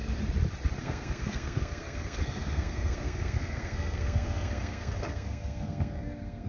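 Lowa ET54 tram rolling slowly over curved track and points: a steady low rumble, with a few sharp clicks of the wheels over rail joints. A faint steady tone comes in about two and a half seconds in.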